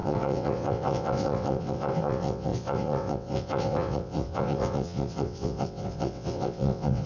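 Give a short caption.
A single wire string on a tree-branch instrument, played in fast repeated strokes.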